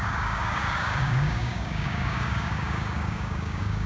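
Steady low rumble of vehicle noise from cars on the road, with a rushing swell about a second in.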